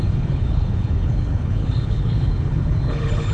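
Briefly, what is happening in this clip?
Heavy motorbike and scooter traffic, with some cars, passing close by.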